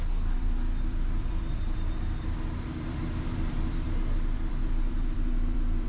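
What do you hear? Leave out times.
Steady low electrical hum of refrigeration machinery, unchanging throughout, from a freezer that has just been plugged in and whose compressor has not yet started.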